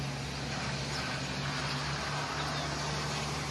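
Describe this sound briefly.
Heavy military trucks and armoured vehicles in a convoy, diesel engines running as they roll past.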